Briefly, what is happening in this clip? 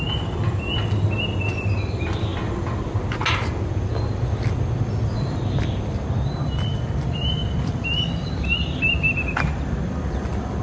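A bird singing two phrases of short, quickly repeated chirping notes that each slide down slightly, over a steady low rumble.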